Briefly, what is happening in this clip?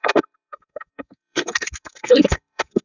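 The legs of an elevated dog bed being fitted into their sockets on the frame.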